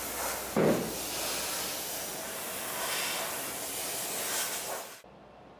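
Compressed air hissing steadily from a hand-held blow gun, blowing leftover blasting sand off a bare steel snowmobile tunnel before it is powder coated. There is a brief louder puff about half a second in, and the air cuts off suddenly about four and a half seconds in.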